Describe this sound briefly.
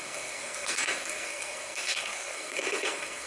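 Wavy potato chips crunching as they are bitten and chewed: a sharp crunch at the first bite.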